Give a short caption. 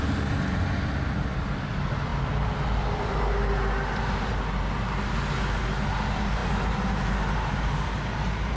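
Steady low engine rumble and road noise in slow motorway traffic.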